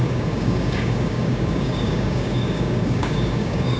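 Steady low mechanical rumble, with a few faint short high tones and two light clicks over it.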